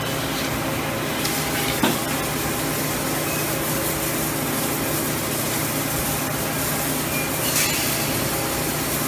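Steady industrial machinery noise with a low hum, with a sharp metallic click about two seconds in and a fainter one near the end.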